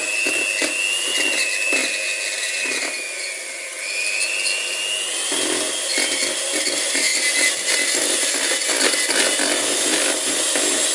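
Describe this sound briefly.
Electric hand mixer running steadily, beating cake batter.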